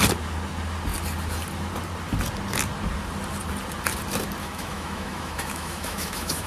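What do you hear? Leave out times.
Filleting knife cutting along the rib cage and through the scales of a large tuskfish, with scattered light clicks and scrapes.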